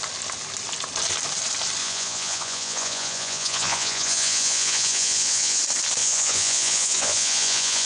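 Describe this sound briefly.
Chicken pieces and browned onions sizzling in hot oil in a pan, stirred with a metal spatula. The sizzle is loud for two long stretches, quieter between them, and changes level abruptly, with a few sharp clicks of the spatula.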